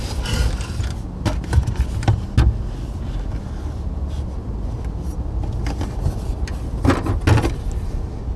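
A Captain Stag metal-framed folding table being unfolded by hand: small clicks and rattles of its catches and legs, one sharp knock about two and a half seconds in, and a couple of knocks near the end as the top is turned over and set down.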